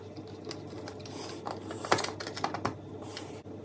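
A hand screwdriver turning the claw screws of a plastic drywall electrical box, making faint irregular clicks and light scraping as the claws tighten behind the plasterboard.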